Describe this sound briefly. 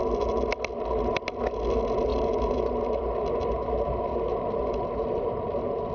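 Steady wind and road noise from a bicycle ride on a paved path, picked up by a handlebar-mounted camera, with a few sharp knocks and rattles from bumps in the path.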